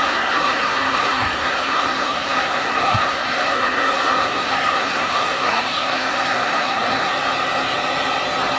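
Electric heat gun blowing steadily, heating PEX tubing to soften it for bending.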